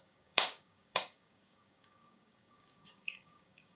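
Kitchen knife blade tapped against a raw chicken egg's shell: a light tap, then two sharp cracks about half a second apart that break the shell. A few faint crackles follow as the cracked shell is pried open.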